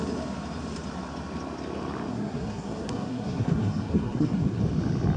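Case CVX 130 tractor engine running steadily while it pulls a Claas Liner 2900 rotary rake through cut grass. The sound grows louder over the last two or three seconds.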